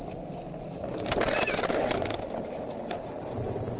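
Steady car engine and tyre rumble heard from inside a moving car, with a brief burst of knocks and clatter about one and a half seconds in.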